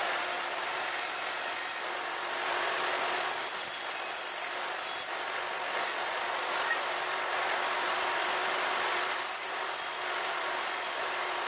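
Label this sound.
chop saw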